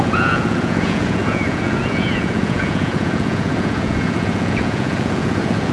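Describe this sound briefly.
Steady outdoor rumble of distant road traffic.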